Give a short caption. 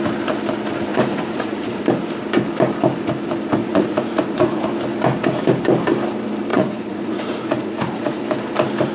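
Ground beef sizzling in a stainless steel skillet as a utensil breaks it up, with irregular scrapes and knocks of the utensil against the pan.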